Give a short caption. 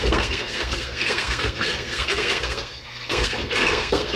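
Electric hand mixer running in a large bowl, creaming butter with white and brown sugar; a faint steady motor hum under an uneven churning and clattering of the beaters against the bowl, its loudness rising and falling.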